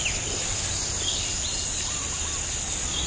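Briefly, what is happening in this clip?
Outdoor ambience of insects, a steady high-pitched buzz.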